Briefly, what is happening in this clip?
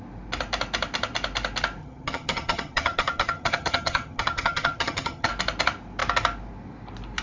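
1994 IBM Model M keyboard's buckling-spring keys being typed on fast, a dense run of sharp clicks.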